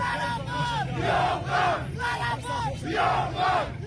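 A large crowd shouting and chanting, many voices overlapping in loud rising-and-falling calls, over a steady low rumble.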